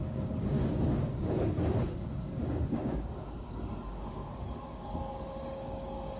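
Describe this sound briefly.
Washington Metro train running above ground, heard from inside the car.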